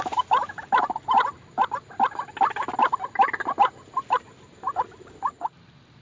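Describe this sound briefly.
White-breasted waterhen calls.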